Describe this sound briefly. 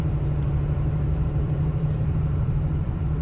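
Volvo B9R coach's rear-mounted six-cylinder diesel engine running steadily at cruising speed, heard from inside the passenger cabin as a steady low drone over road and tyre noise.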